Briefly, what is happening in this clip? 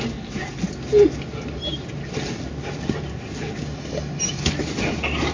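Two Rottweilers play-fighting on a lawn: scuffling and pawing.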